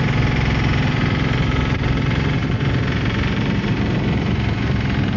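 An engine running steadily, with a steady hiss above it.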